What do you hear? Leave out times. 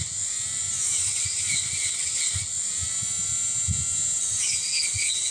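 Handheld rotary tool spinning a blue polishing wheel against copper wire on a wire-wrapped pendant.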